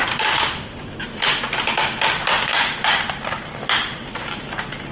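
Hard plastic clicks and knocks, about a dozen at irregular intervals, from a Nerf Captain America shield toy blaster being folded shut and handled.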